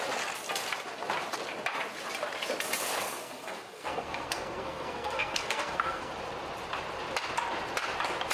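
Wooden market-stall frames being broken up and trampled: irregular knocks, cracks and clatter of wooden slats.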